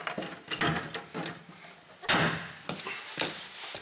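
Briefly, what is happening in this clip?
Hand pop-rivet gun being squeezed to set steel rivets through a sheet-metal patch.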